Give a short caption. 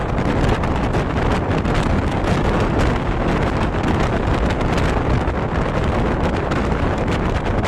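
Wind buffeting the microphone held out of a moving passenger train's window, over the steady running noise of the train along the track.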